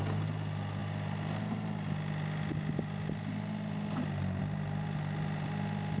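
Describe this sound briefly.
Mini excavator's diesel engine running steadily as it digs.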